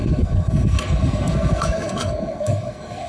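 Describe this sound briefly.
Water dripping and sloshing as wet die-cast toy cars are handled and lifted out of the water, with a few small clicks.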